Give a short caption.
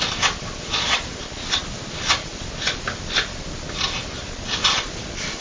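Carving knife taking small shaving cuts from the pine bill of a wooden duck decoy: a string of short, dry scraping strokes, about fifteen, at an uneven pace.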